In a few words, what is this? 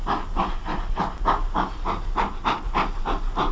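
steam locomotive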